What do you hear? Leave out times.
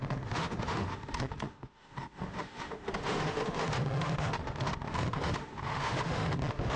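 Heavy scraping, rubbing and knocking right on a trail camera's body and microphone as an animal noses and handles it. The sound is loud and distorted, with a few short breaks.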